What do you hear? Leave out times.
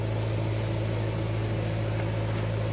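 JCB backhoe loader's diesel engine running steadily at idle close by, an even hum with no change in speed.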